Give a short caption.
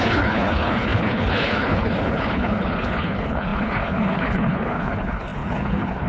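Boeing 777-300ER's twin GE90-115B turbofans at takeoff thrust as the jet lifts off and climbs away.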